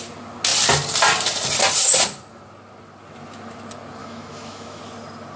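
Metal clattering from an oven rack and baking tray of buns being handled, a rattling run of clanks lasting under two seconds about half a second in, over a steady low hum.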